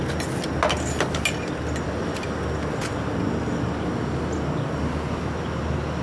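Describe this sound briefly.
Electric lift motor of a portable wheelchair and scooter lifting platform running steadily as the platform lowers.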